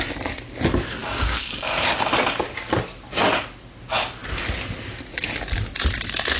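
Foil-wrapped 2019 Bowman's Best trading card packs and their cardboard hobby box being handled: rustling and scraping as the packs come out of the box, then a foil pack crinkling in the hands near the end.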